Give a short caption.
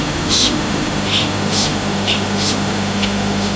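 A woman whispering a prayer into a handheld microphone.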